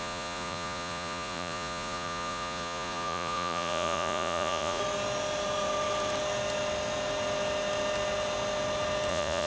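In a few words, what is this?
mixer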